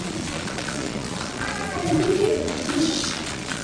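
A voice speaking briefly and softly for a second or two over a steady murmur of room noise.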